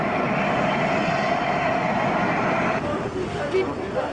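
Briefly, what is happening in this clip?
Steam-hauled train moving past behind an LNER A4 Pacific locomotive: a steady, loud rushing noise of the train on the move, with no distinct exhaust beats.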